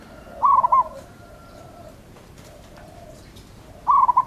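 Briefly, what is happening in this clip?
Zebra dove (perkutut) cooing.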